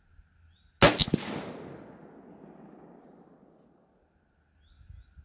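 A single rifle shot from an Anderson AM-15 carbine in 7.62x39, about half a second in: a sharp crack, a second crack a moment later, then an echo that fades out over about three seconds.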